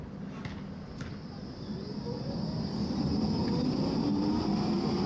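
Low-floor electric tram pulling away from a stop: a few clicks, then the traction motors' whine rising steadily in pitch over the rumble of the wheels on the rails as it accelerates and grows louder.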